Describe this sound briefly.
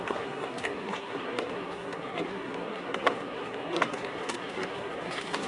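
Small waves sloshing and lapping against harbour quay steps.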